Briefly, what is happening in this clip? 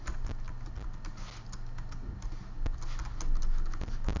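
Typing on a computer keyboard: irregular keystrokes as an account name and a password are entered.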